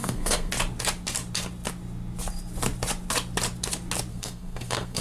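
A deck of tarot cards being shuffled by hand: a quick run of card snaps, about five a second, with a brief lull about two seconds in.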